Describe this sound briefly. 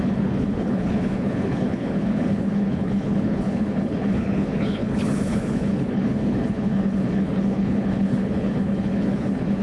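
Cabin noise of an Airbus A350-900 taxiing: a steady low drone and rumble of the engines at taxi power and the air conditioning, heard through the cabin.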